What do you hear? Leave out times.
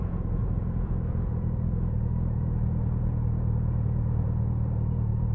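Motorcycle engine running at a steady cruising speed, heard from a camera mounted on the bike: an even low drone with a faint steady whine above it and a wash of wind and road noise.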